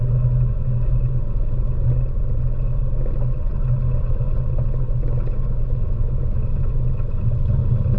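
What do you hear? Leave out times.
ATV engine running at a steady, low drone as the quad drives slowly, heard from a camera bolted to its front-mount magnetic sweeper.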